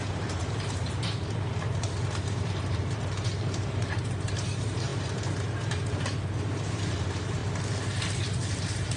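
Bánh xèo batter frying in hot oil in a small pan: a steady sizzle with fine crackling, over a low steady hum.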